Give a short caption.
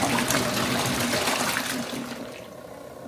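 Kuppet twin-tub portable washing machine's wash tub agitating a load of towels: water churning and swishing over a steady motor hum.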